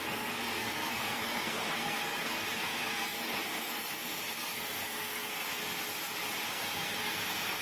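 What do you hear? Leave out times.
A sawmill's log band saw running steadily, a loud hissing machine noise.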